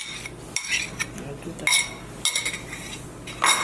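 A metal spoon scraping and clinking against a ceramic bowl as beaten eggs are tipped into a stainless-steel mixing bowl. There are about five sharp clinks with short ringing, and a louder clatter near the end.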